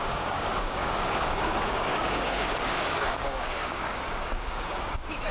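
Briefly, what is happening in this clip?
Busy city-street ambience.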